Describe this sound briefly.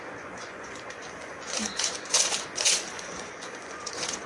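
3x3 Rubik's cube being twisted by hand: irregular plastic clicks of its layers turning, now single, now in quick runs of several turns.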